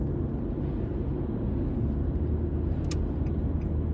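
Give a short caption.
A car's steady low road and tyre rumble while driving.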